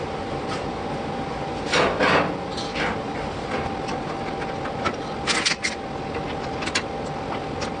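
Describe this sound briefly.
Steady shop hum with a constant faint tone, broken by scattered clicks and knocks of tools and sheet metal being handled.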